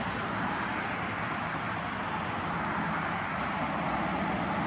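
A steady, even rushing noise with a low rumble underneath, with no distinct events.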